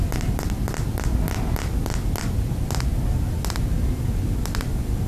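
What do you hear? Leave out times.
Tapping on small mini-bar bottles.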